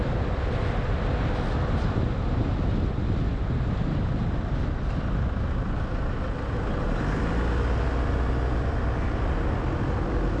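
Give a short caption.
Car driving at a steady speed: an even rumble of engine and tyres on the road with a faint steady hum above it.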